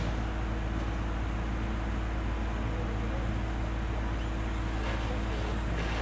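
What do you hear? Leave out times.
Heavy equipment engine running steadily, a constant low drone with a steady hum through it.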